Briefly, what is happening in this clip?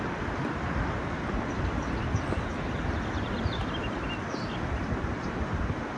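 Steady outdoor noise of wind rumbling on the microphone over the rush of the river.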